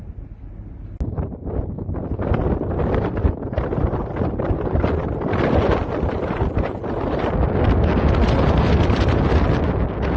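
Strong winter wind gusting and buffeting the microphone. It jumps much louder about a second in, then keeps gusting and fluttering.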